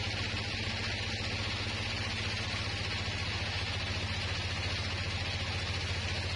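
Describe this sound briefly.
Sawmill machinery running steadily: a constant engine-like drone with a fast even pulse, under a steady hiss.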